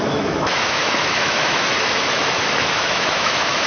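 Tiered stone fountain splashing, with water spilling from its basin rim and jet in a steady rush. The rush comes in suddenly about half a second in.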